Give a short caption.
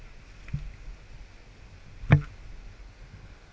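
Steady rush of fast water flowing below a dam, with a few knocks and thumps from a body-worn camera jostled while walking.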